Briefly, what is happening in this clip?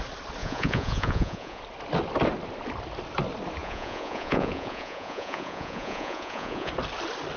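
River water rushing through a shallow riffle.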